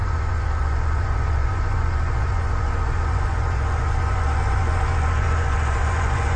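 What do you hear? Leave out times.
Kubota L3901 compact tractor's three-cylinder diesel engine running steadily as the tractor drives closer, growing gradually louder.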